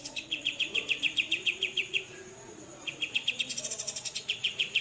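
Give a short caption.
Cucak jenggot, a crested bulbul, giving its besetan.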